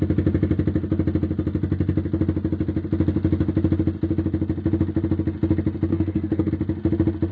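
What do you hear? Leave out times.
Yamaha Vixion's single-cylinder four-stroke engine idling steadily through an aftermarket RCB slip-on exhaust, a deep, bass-heavy exhaust note with an even fast pulse.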